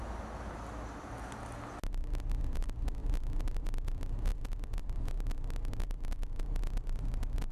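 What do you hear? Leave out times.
A car drives past on a wet street.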